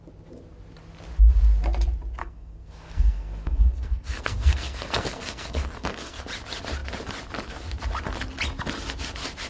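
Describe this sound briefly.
A disinfectant wipe rubbed back and forth over a fabric blood pressure cuff, a continuous scratchy rubbing and crinkling as the cuff is cleaned.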